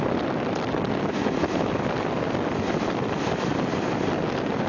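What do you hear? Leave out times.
Steady rush of running noise from a train moving at speed, heard at an open window, with wind buffeting the microphone.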